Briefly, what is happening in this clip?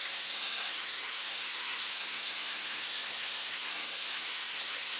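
Water pouring over a small spillway into a stone-lined pit.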